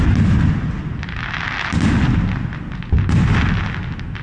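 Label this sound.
fireworks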